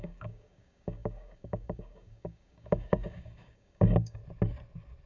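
Water sloshing and irregular knocks picked up by an underwater camera held on a pole, with about a dozen uneven bumps, the loudest near the middle.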